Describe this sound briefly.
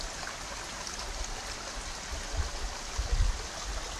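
Steady rush of running water, with irregular low rumbles of wind buffeting the microphone.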